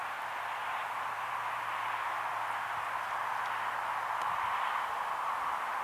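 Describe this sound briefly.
A steady, even hiss of outdoor background noise with no distinct events.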